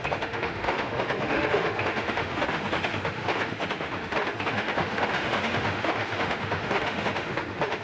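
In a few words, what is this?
train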